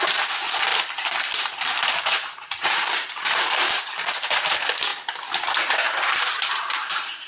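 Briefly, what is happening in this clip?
Sheet of adhesive contact paper crackling and snapping as it is handled and its paper backing is peeled away.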